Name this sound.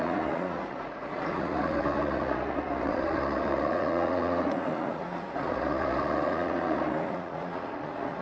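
skidder engine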